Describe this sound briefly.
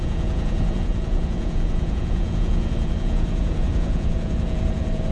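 Military helicopter in flight, its engine and rotor running steadily and loudly, heard from inside the cabin with the side door open.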